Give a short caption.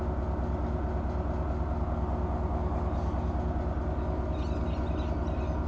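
Twin 12-volt air compressors running steadily, refilling a big air tank, a constant drone with several pitches.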